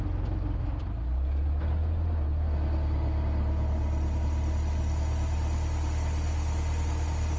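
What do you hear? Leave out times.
Ford Model T's four-cylinder engine running as the car drives along.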